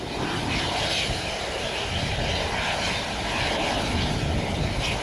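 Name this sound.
jet engine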